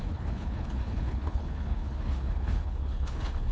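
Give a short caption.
KMB double-decker bus's diesel engine and drivetrain heard from on board, a steady low rumble while the bus drives along.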